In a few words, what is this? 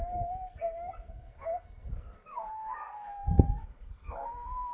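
dogs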